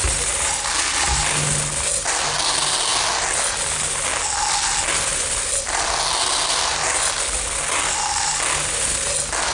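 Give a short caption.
A thin stream of rice grains pouring from a swinging cone pendulum onto a rice-covered floor and a sheet of rice paper, a fine hissing patter.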